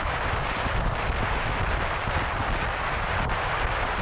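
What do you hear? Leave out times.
A car driving, with a steady rush of wind and road noise over a low rumble.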